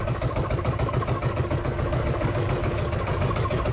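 Outrigger fishing boat's engine running steadily at slow trolling speed, an even, rapid chugging.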